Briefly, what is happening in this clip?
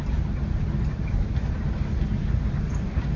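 Steady low drone and road rumble of a moving coach bus heard from inside the cabin, with occasional light rattles and clicks.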